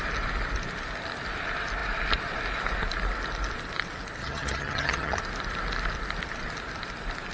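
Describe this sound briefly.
Skis sliding and hissing over snow during a downhill run, with scattered small clicks. Wind rumbles unevenly on the camera microphone.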